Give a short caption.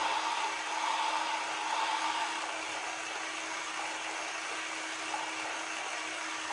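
Haynes build-your-own clear-plastic four-cylinder model engine running on its small battery-powered electric motor: a steady mechanical whir of motor, gears and moving parts with a constant low hum. It starts suddenly at switch-on and runs evenly on fresh batteries.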